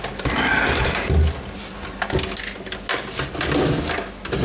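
Handling noise from a valve radio's dark plastic cabinet being turned over on a workbench: scattered knocks, scrapes and rustles, with one louder thump about a second in.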